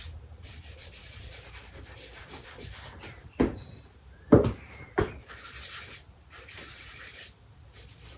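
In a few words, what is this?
charcoal drawing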